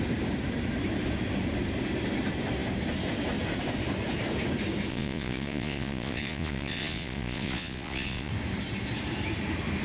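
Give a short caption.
A long freight train passing close by at speed: the steady rumble of its cars on the rails with a clickety-clack of wheels over rail joints.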